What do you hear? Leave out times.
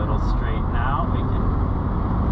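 Steady in-cabin road and engine noise of a Mercedes-Benz 560SL's V8 cruising at moderate speed on a winding road.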